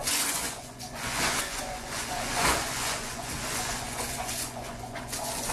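A large sheet of clear plastic packaging wrap crinkling and rustling as it is pulled off a new foam surfboard and bundled up, in uneven surges of crackle.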